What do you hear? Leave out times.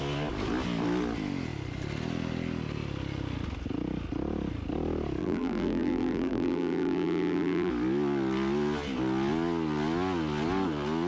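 2022 Yamaha YZ450F's single-cylinder four-stroke engine under a rider, revving up and dropping back over and over, its pitch rising and falling all through.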